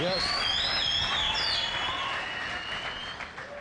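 Congregation reacting with high whistles that glide up and down over a light wash of applause and crowd noise, fading toward the end.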